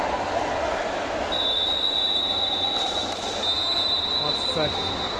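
A steady, high-pitched whistle held for about two seconds, broken briefly and then held again for about two more, over loud crowd noise in a sports hall. Voices shout near the end.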